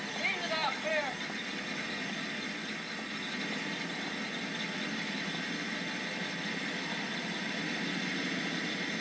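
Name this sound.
vehicle engine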